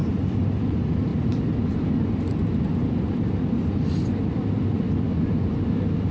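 Cabin noise of an Airbus A320 in descent on approach, heard from a seat over the wing: a steady low rumble of the engines and air rushing past the extended flaps, with a constant hum under it.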